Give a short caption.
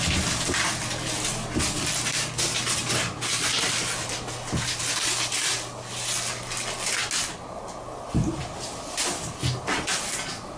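A pocket tissue packet's plastic wrapper crinkling and skidding on a wooden floor in irregular bursts as a cat bats, bites and kicks at it.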